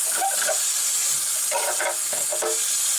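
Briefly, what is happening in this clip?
Tap water running into a sink while a bristle brush scrubs the plastic housing of an AquaClear hang-on-back aquarium filter. The water makes a steady hiss, with irregular scrapes and small knocks of the brush and housing on top.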